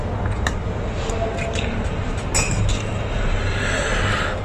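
Light clicks and taps from handling the opened iPad and small repair tools on a silicone bench mat, with a brief scrape near the end, over a steady low hum.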